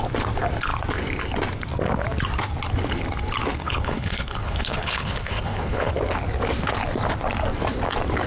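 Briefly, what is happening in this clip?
Close-miked eating: chewing and crunching mouthfuls of rice and curry eaten by hand, a dense run of irregular wet mouth clicks with a few louder crunches.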